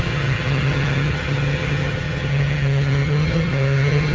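BMW S1000R inline-four engine pulling under throttle, its pitch rising slowly, then dropping for an upshift about three and a half seconds in before climbing again. Wind noise rushes over the onboard microphone throughout.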